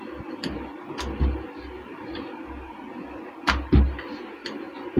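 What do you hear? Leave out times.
Wooden rolling pin rolling out a roti of spinach dough on a countertop.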